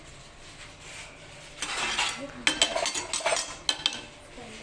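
Metal ladle stirring milk coffee in a metal saucepan, scraping and clinking against the pan, mixing in freshly added sugar. The stirring is soft at first and picks up with several sharp clinks about two seconds in.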